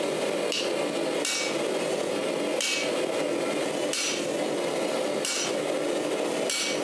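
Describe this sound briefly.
Hand hammer striking a handled punch into a red-hot bar of steel on an anvil, punching the eye of a hammer head.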